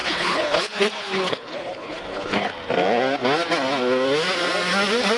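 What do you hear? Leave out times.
Super Mini dirt bike engine revving hard and backing off again and again.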